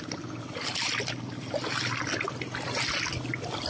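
Feet wading through shallow water, with irregular sloshing splashes every second or so.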